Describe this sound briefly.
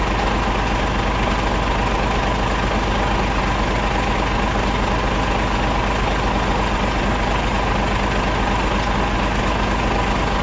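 Diesel engine of a parked fire engine idling steadily: a low drone with a steady hum on top.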